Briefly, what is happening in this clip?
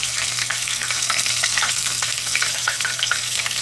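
Breaded striped bass fillet frying in hot oil in a skillet: steady sizzling with many small crackles.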